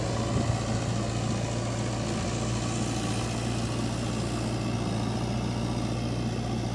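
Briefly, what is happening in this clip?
JCB 3DX backhoe loader's diesel engine running steadily with a low hum while the front bucket pushes soil.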